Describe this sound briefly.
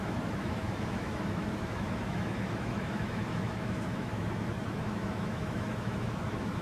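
Heavy-haul super load rolling past: a steady low rumble of diesel truck engines and the tyres of a multi-axle trailer on the road.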